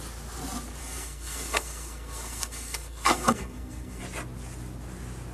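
A microfibre towel rubbing and wiping over bare aluminium aircraft skin wet with a degreaser soap solution, in short strokes, with two brief louder scuffs about three seconds in. A steady low hum runs underneath.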